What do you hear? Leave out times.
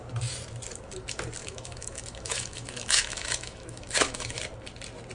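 Foil wrapper of a Topps Gold Label trading-card pack crinkling and tearing as it is pulled open by hand, in irregular sharp crackles over a low steady hum.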